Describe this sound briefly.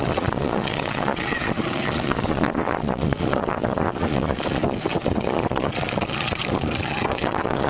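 Several racing lawn mowers' small engines running steadily as they race laps around the track.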